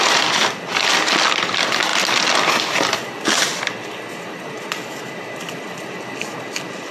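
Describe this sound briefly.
Close-miked chewing of a mouthful of Argo corn starch.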